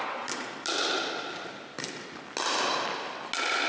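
Pickleball rally: paddles striking a hollow plastic pickleball, several sharp pops about a second apart with fainter taps between, each ringing briefly and echoing off the gym's hard walls and wooden floor.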